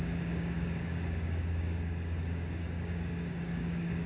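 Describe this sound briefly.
Steady cabin drone of a Bombardier Q400's twin turboprop engines and propellers.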